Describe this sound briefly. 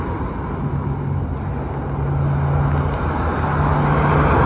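Fire engine siren wailing and falling slowly in pitch as the truck moves off.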